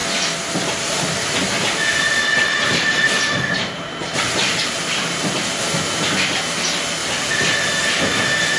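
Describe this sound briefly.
Panel-processing woodworking machinery running with a steady loud hiss and scattered clicks.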